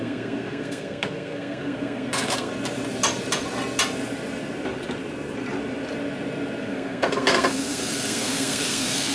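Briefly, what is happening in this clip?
Metal utensil knocking and scraping in a pan.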